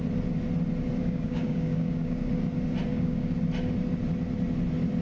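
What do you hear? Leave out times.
A heavy engine running steadily: a loud, unchanging deep drone with a steady higher hum above it.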